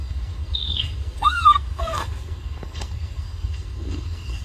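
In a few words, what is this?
monkey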